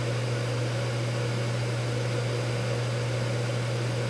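Low, steady background hum with a faint even hiss, unchanging throughout: room tone with electrical or equipment hum.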